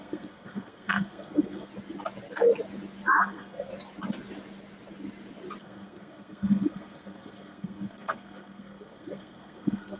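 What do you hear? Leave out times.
Scattered, irregular clicks and taps of a computer mouse and keyboard, about a dozen, faint, over a low steady hum.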